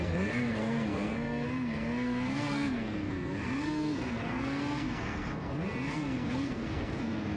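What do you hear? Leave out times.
Ski-Doo snowmobile engine revving up and down again and again as the throttle is opened and closed, over a steady rush of noise.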